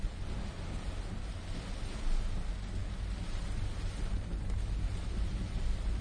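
Heavy downpour falling hard on a car's roof and windshield, heard from inside the cabin as a steady dense hiss over a constant low rumble.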